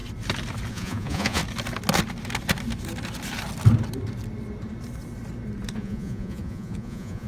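Paper rustling and light tapping as paper cutouts are shaken out of a paper envelope onto a desk: a quick run of taps and rustles for about three seconds, ending in a soft thump about three and a half seconds in, then a single faint tap.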